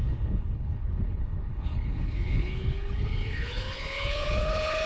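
HPI G3.0 HO two-stroke nitro engine of a 1/8-scale RC rally car revving out under acceleration, a whine that climbs steadily in pitch and starts to drop at the very end. A steady low rumble of wind on the microphone runs underneath.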